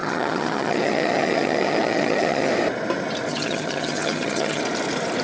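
Water pouring from a bottle into a metal cooking pot on a lit pump-pressurised liquid-fuel camp stove, splashing into the pot, over the burner running steadily. The pour sets in about half a second in.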